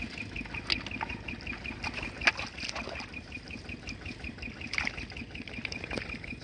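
Hands sloshing and splashing in shallow muddy paddy water while feeling through the mud for crabs, with a few sharper splashes: one about half a second in, one near the middle and one near the end. Behind it a steady high-pitched ticking repeats several times a second.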